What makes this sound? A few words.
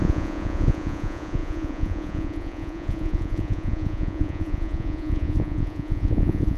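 wind noise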